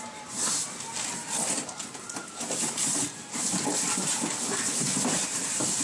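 Cardboard box rustling, scraping and knocking irregularly as a toddler crawls into it and rolls it about, the handling getting busier about halfway through.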